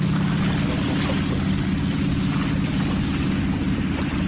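An engine running steadily: a low, evenly pulsing hum.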